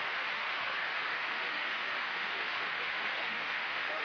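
Studio audience applauding steadily, with faint voices underneath.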